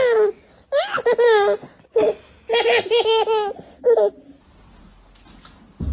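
A baby belly-laughing: high-pitched giggles in several bursts of quick ha-ha-ha pulses, stopping about four seconds in.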